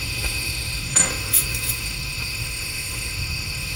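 Steady high-pitched chorus of night insects such as crickets, with a single sharp click about a second in.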